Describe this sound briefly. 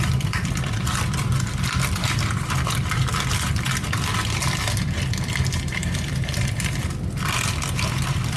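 Brown origami paper crinkling and rustling in quick, irregular small clicks as hands fold and press a heavily pleated model, over a low steady hum.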